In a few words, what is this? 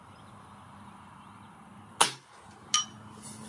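air rifle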